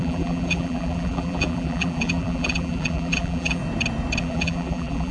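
ISDT SC-608 battery charger giving a string of short, high beeps at irregular intervals, one for each click of its scroll wheel as the charge current is stepped down.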